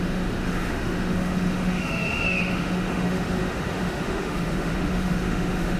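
Train running at a station: a steady low rumble with an on-and-off hum, and a brief high squeal about two seconds in.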